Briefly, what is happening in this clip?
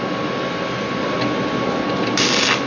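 Two short bursts of electric arc welding hiss and crackle, tack welds.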